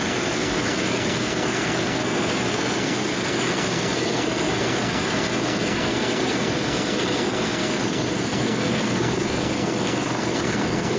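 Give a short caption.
Eurocopter AS365 Dauphin helicopter running on the ground with its main rotor turning: steady rotor and turbine noise with a high turbine whine.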